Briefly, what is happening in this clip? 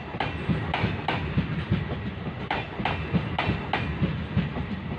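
Indian Railways MEMU electric multiple unit passing close by at speed: a steady rumble of wheels on rail.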